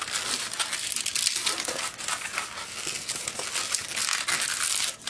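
Inflated gray 260 latex modelling balloon being twisted into pinch twists by hand, the latex rubbing against itself and the fingers in a run of irregular crinkly rubbing noises.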